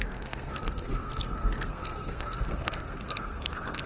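An animal calling: one long, thin held note, then a few short up-and-down gliding notes near the end, with small scattered clicks.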